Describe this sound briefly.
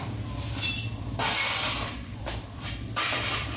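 Dishes and kitchenware being handled: repeated clattering and scraping.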